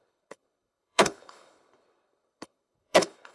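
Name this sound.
rifle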